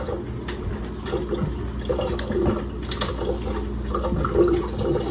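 Water running from a kitchen faucet into a sink while small onions are rinsed under it, with scattered light clicks and knocks as they are handled.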